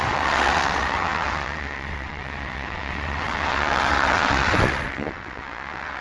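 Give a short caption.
Road traffic on a busy multi-lane road: cars, vans and a lorry going by one after another, the noise swelling and fading as each passes.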